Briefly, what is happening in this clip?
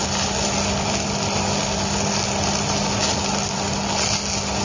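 Paratha frying in a non-stick pan.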